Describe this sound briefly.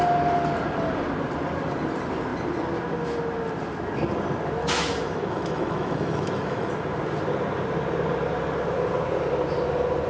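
A 1997 Neoplan AN440 transit bus's CNG engine and drivetrain running as the bus drives, heard from inside the passenger cabin.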